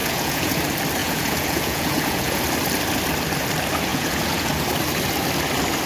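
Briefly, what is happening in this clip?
A stream running steadily: an even, unbroken rush of water.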